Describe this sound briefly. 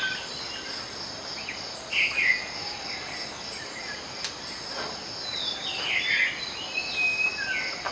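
Garden bird calls: many short chirps and whistled notes from several birds.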